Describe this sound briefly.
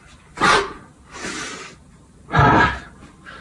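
Heavy breathing from a man doing one-handed 24 kg kettlebell swings.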